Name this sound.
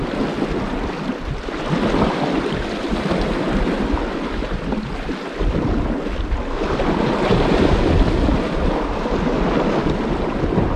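ocean waves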